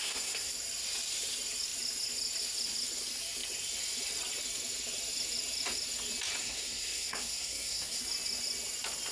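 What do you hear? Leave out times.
Insects chirping steadily, a high-pitched drone with short repeated trills, while a few sharp knocks and clicks of bamboo poles being handled sound now and then.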